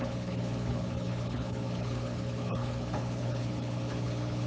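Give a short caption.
Maytag Commercial Technology front-load washer's drum motor running in the final spin, a steady hum with several held low tones.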